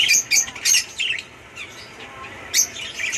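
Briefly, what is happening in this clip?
Several caged budgerigars chirping and chattering in clusters of quick, high chirps, with short lulls between.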